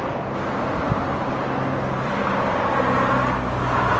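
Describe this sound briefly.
Road traffic going by beside the station.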